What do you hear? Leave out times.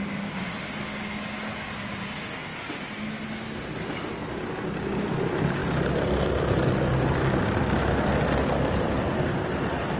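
N-scale model trains running on the layout.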